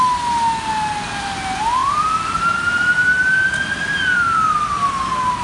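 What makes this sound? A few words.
siren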